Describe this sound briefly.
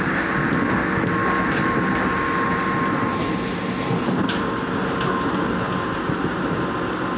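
Rheostat-controlled Seoul Line 1 electric train running at speed, heard from inside the passenger car. There is a steady rumble of wheels on rail under an even whine, with occasional clicks.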